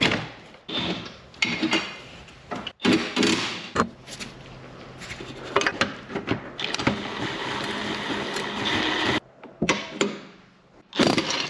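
Work on car bolts with hand tools: a string of sharp metal clicks and knocks, with a steady mechanical whirr for about two and a half seconds around the middle.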